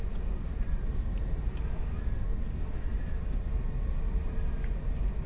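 Steady low rumble of background machinery with a faint constant hum, and a few faint ticks.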